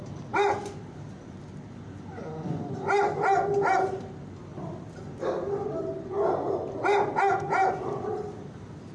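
Dog barking indoors in a shelter kennel: a single bark about half a second in, a quick run of three barks a few seconds later, then another stretch of barking that ends in three sharp barks.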